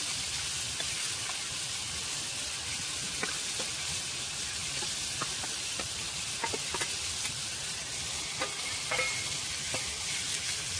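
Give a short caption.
Vegetables frying in a small pan over a wood fire, sizzling steadily and being stirred with a spoon.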